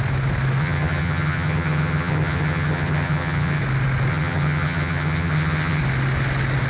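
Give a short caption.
Light propeller aircraft's engine running steadily at high power during the takeoff climb: a constant low drone that does not change in pitch, with rushing air noise over it.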